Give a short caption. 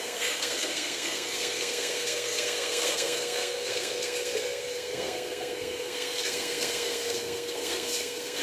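A machine running steadily with a constant hum, under rustling and rubbing handling noise.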